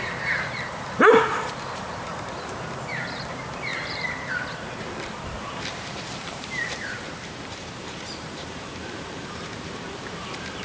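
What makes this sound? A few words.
dog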